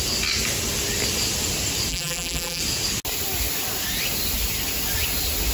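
Outdoor natural ambience: insects trilling steadily at a high pitch over a low rumble, with a couple of brief high chirps near the start. The sound changes abruptly about three seconds in.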